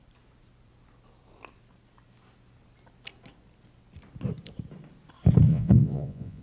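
Microphone handling noise: after a quiet stretch with a faint hum, small clicks and then low thumps and rubbing as the microphone is taken in hand, with two loud thumps near the end.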